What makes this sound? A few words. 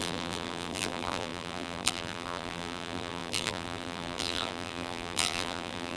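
fork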